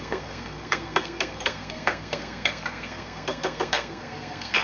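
Cooked crab being picked apart by hand and fork: a string of irregular sharp clicks and taps as shell pieces crack and a fork strikes and scrapes the shell and dishes.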